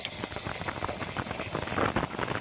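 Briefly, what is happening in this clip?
Chain block's chain rattling and clinking as it is worked to lower a submersible pump on its pipe into a borewell.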